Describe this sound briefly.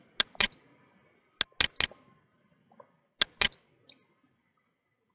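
Clicks of computer keys and a mouse button.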